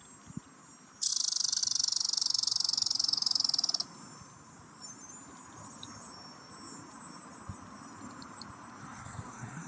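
A cicada giving one loud, high, rapidly pulsing buzz for about three seconds, beginning about one and a half seconds in and cutting off abruptly.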